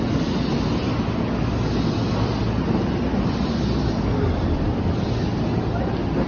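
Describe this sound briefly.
Steady rushing hum of a stationary electric train beside the platform, its cooling fans and air conditioning running, with no distinct knocks or tones.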